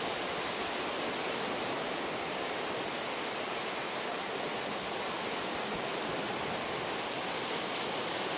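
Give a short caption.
A few short high bird notes over a low hum.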